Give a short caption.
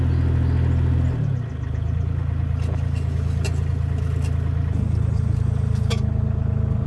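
Compact track loader's diesel engine running steadily under load while its hydraulic power rake rotor churns gravel. Scattered clicks of stones clatter and scrape throughout.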